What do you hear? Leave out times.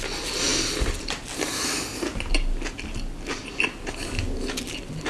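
Close-miked bites and chewing of a KFC Tandoori Zinger burger: repeated crisp crunches of the fried chicken fillet, with chewing between bites.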